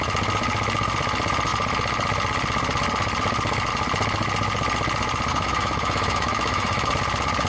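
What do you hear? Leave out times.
Enjomor flame-licker (vacuum) engine, a steel piston in a brass cylinder, running fast and steady on a naked spirit-burner flame. It makes an even, rapid mechanical rhythm that holds unchanged, the sign of an engine running smoothly at speed.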